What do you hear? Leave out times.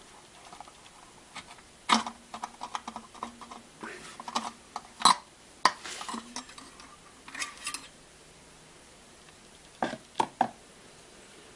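Sharp clicks, clinks and small rattles of a metal wire retaining clip and a halogen H4 bulb being worked out of the plastic back of a 5x7 headlight housing. The clicks come scattered.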